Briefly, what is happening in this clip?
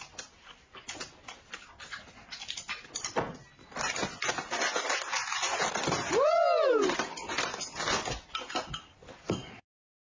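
Chewing and chopsticks clicking and tapping against plates and bowls at a meal.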